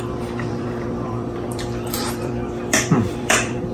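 A steady low hum with three short, sharp clicks close together about three seconds in.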